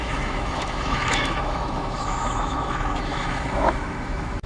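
Steady low hum with a couple of faint handling noises, about a second in and near the end, as a wrench loosens the high-pressure fuel line's fitting at the fuel rail.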